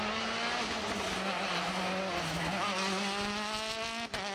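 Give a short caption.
Turbocharged World Rally cars, among them a Ford Fiesta RS WRC and a Citroën DS3 WRC, passing one after another at speed on a tarmac stage. Their engines rev up and fall back through gear changes.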